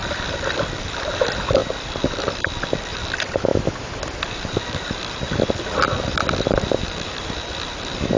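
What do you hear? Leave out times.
Muffled underwater sound picked up by a camera in its waterproof housing.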